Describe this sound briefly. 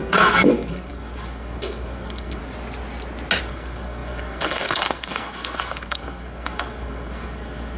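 A metal spoon clinking and scraping against a stainless steel mixing bowl and a glass baking dish as a casserole mixture is scooped out and spread.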